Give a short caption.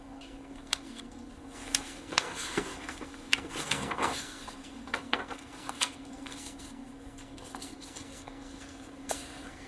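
Paper instruction booklet and sheets being handled and leafed through: irregular rustles and crackles of paper pages, with light taps against a cardboard box. Under them runs a steady low hum.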